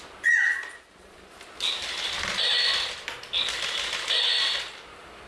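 Record-and-repeat talking toy parrot playing back sound in a high-pitched, squeaky voice, twice in a row. A short, sharp squeal with a falling pitch comes about half a second in.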